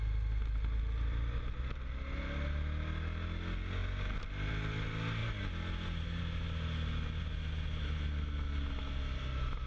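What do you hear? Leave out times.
Motorcycle engine pulling hard up a climb.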